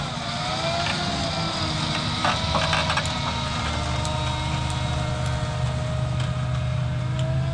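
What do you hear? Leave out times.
John Deere 8400R tractor's diesel engine running steadily while it pulls a subsoiler through the ground.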